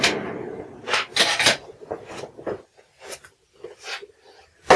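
Scattered clicks and knocks of objects being handled, the loudest a sharp knock near the end. A steady hum with a hiss under it dies away in the first second.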